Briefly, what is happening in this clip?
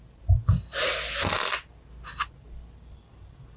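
Metal tools cutting into and pressing down on a sculpted clay face: repeated crisp crunching and crumbling scrapes with sharp clicks.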